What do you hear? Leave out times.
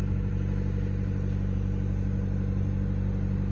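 A tugboat's diesel engine running steadily while underway: an even, low drone that holds unchanged throughout.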